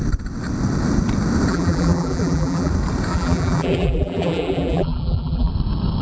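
Loud wind rumble buffeting the microphone of a camera carried at speed behind a pack of short-track speed skaters on ice. Its tone shifts briefly to a brighter hiss about three and a half seconds in.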